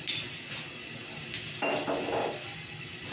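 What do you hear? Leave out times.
A few scattered clicks and knocks of cookware and a non-stick karahi being handled.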